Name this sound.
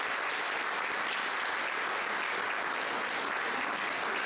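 audience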